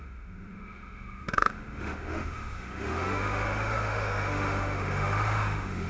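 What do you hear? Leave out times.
Can-Am ATV engine revving hard and easing off again and again as the quad plows through a deep mud hole.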